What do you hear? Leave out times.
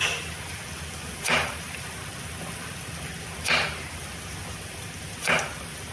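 Cleaver slicing carrot on a wooden cutting board.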